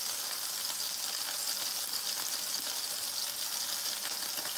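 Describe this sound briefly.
Chicken breast frying in oil in a skillet: a steady sizzle with small scattered pops and crackles.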